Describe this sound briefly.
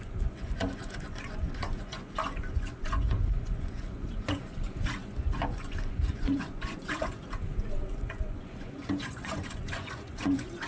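Muriatic acid sloshing inside a small rusty metal fuel tank as the tank is tilted and rocked by hand, with scattered clicks and knocks of the tank being handled; the acid is being worked around to dissolve the rust buildup inside.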